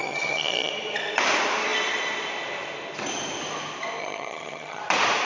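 Badminton rally: rackets striking the shuttlecock four times, sharp cracks about every one to two seconds that echo in a large hall. Between the hits, shoes squeak on the court mat.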